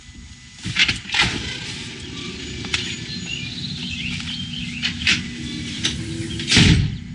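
A storm door's latch and handle click twice as the door opens, then steady outdoor background noise with a few small clicks, and one loud thump near the end.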